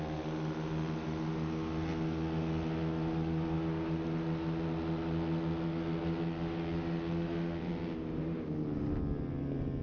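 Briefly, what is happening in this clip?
Racing motorcycle engine at high revs, heard onboard with wind rush.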